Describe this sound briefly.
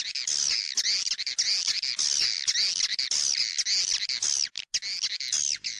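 Swiftlets twittering.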